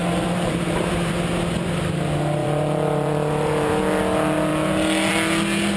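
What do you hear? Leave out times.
VW Jetta race car's engine heard from inside its stripped cabin at racing speed, its pitch rising and falling in long smooth sweeps as the driver accelerates and eases off, over steady wind and road noise.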